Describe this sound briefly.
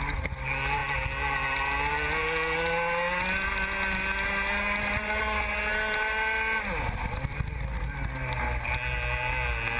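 125 cc two-stroke racing kart engine heard from onboard at high revs, its pitch climbing slowly along a long stretch.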